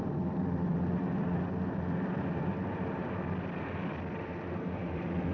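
Piston engines of a propeller aircraft running steadily, a low drone with a slight dip in level about four seconds in.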